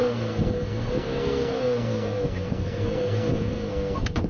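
Safari vehicle's engine running and revving, its pitch rising and falling again and again. About four seconds in, a quick series of sharp knocks sets in.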